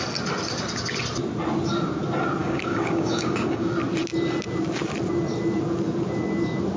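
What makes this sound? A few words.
cat eating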